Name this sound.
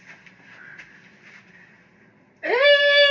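voice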